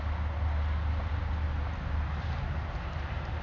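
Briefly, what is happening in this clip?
A low, steady engine-like rumble that fades away gradually, as of a vehicle moving off. Faint small wet clicks from a dog licking and chewing raw meat on a mule deer head.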